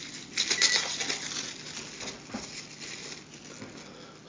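Clear plastic wrapper of a disposable fork packet crinkling and tearing as it is pulled open, loudest about a second in, with softer rustling after and a short burst near the end.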